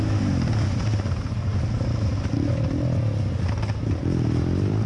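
Drift go-kart engines running hard as several karts drift in tandem, with one revving up, its pitch rising, about four seconds in.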